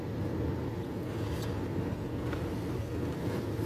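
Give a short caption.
Steady low rumble of a car driving slowly, heard from inside the cabin: engine and tyre noise on the pavement.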